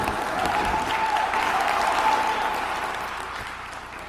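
Audience applauding, faint and distant-sounding, dying away near the end.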